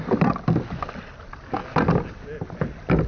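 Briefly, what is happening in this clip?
Irregular knocks, thumps and clatter against a plastic kayak's hull and deck as a large bass is handled and laid on a measuring board.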